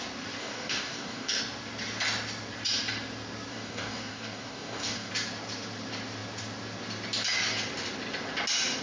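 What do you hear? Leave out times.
Metal struts of a bicycle rear luggage rack clicking and knocking against each other and the tile floor as the rack is handled and assembled, in scattered sharp clicks over a steady low hum.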